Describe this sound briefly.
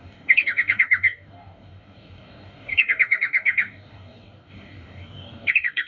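Female yellow-vented bulbul (trucukan) giving its 'cuk cuk' call to a male.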